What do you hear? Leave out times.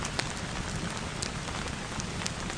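Steady rain ambience mixed with a crackling fireplace: an even wash of rain with many small scattered pops and ticks throughout.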